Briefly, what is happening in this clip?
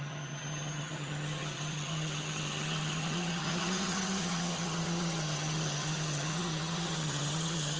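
Turbocharged International Harvester hot farm pulling tractor's diesel engine at full throttle under the load of the sled. A loud, steady engine note.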